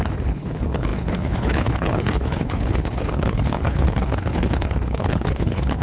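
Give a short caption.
Wind buffeting the helmet camera's microphone while riding a Suzuki V-Strom 650 XT motorcycle, with the bike's engine and road noise underneath.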